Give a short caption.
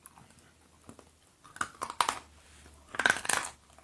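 Close-miked biting and crunching of a hard, brittle piece dipped in thick paste.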